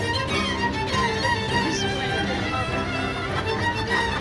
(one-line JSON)
{"title": "Danza ritual del fuego by a street orchestra", "date": "2010-09-11 16:45:00", "description": "Street orchestra plays Danza ritual del fuego by Manuel de Falla, Place Colette, Paris. Binaural recording.", "latitude": "48.86", "longitude": "2.34", "altitude": "47", "timezone": "Europe/Paris"}